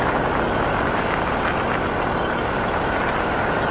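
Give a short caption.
TGB Blade 1000 ATV under way, a steady rush of engine and wind noise with no sharp events.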